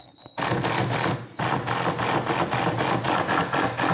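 Cordless driver sinking a waxed #8 1¼-inch screw into hard maple with a rapid, even rattle. It starts about half a second in, stops briefly, then drives on for nearly three seconds more.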